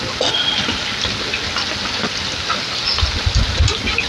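Ring doughnuts frying in a wok of hot oil, heard only as a few faint, scattered pops and ticks over near silence.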